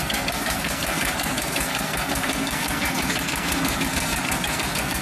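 The 7-horsepower engine of a walk-behind tractor runs steadily with an even, rapid beat, working under load as it drives a grass-cutting mower through tall grass.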